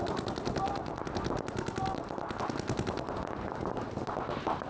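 Paintball markers firing in a continuous stream of sharp pops, many shots a second without a break.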